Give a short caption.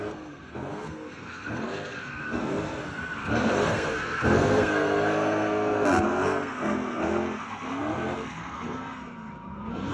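Muscle car doing donuts: its engine is revved up and down over and over in quick rises and falls, while the rear tyres squeal and screech against the pavement.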